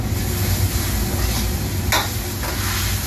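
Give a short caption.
Noodles, vegetables and shrimp stir-frying in a hot wok: steady sizzling, with a few sharp clicks of a metal ladle against the wok.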